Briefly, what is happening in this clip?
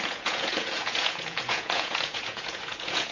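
Foil-lined snack bag crinkling as it is handled and pulled open.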